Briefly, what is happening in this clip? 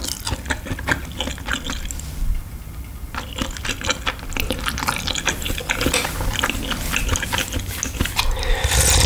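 Close-up chewing of a rice burger with small wet mouth clicks.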